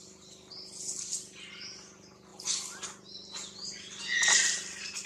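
Several short, high-pitched animal squeaks and chirps, the loudest just before four and a half seconds in, over a steady low hum.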